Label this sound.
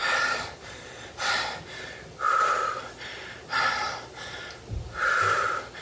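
breathing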